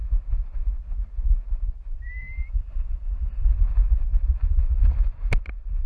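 Low, uneven rumbling and buffeting on a camera strapped to a running goat: wind on the microphone and the jolts of her movement. A short rising whistle sounds about two and a half seconds in, and a sharp click hits the camera about five and a half seconds in.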